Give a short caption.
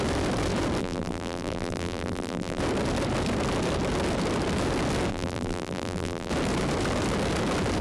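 Loud, steady rumble of wind and vibration on a handlebar-mounted action camera's microphone as a mountain bike rolls over a rocky dirt trail.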